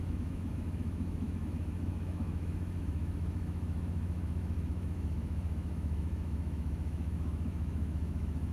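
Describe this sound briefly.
Class 170 Turbostar's underfloor inline-six four-stroke turbo diesel engine running under the train, heard from inside the passenger saloon as a steady low drone.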